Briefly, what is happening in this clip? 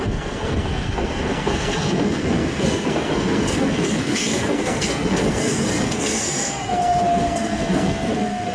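Southeastern electric multiple unit running along the curved track past the platform.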